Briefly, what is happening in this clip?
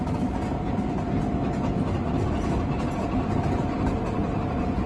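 Passenger train rolling slowly along a station platform.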